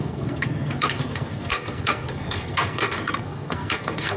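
Metal serving spoon clinking and scraping against a large metal biryani pot as rice is scooped out: a string of irregular sharp clinks, roughly a dozen.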